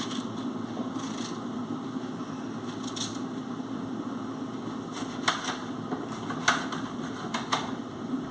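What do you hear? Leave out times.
Food preparation at a kitchen counter: scattered light clicks and taps of a knife and hands working a cucumber.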